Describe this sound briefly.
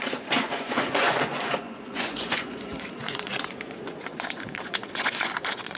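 Foil wrapper of a trading-card pack crinkling and crackling in the hands as the pack is opened, a dense irregular run of sharp crackles.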